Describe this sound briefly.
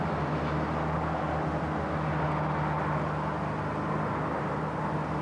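Steady road traffic: cars passing, a continuous wash of tyre noise with low engine hums that slowly shift in pitch.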